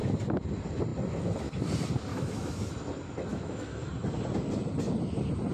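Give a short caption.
Express passenger train running at speed: a steady rumble of wheels on rails with rattling clatter over joints and points, and a faint high wheel squeal.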